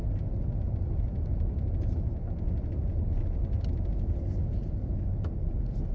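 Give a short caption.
Steady low rumble of a truck driving on a paved road, heard from inside the cab: engine and tyre noise, with a few faint clicks.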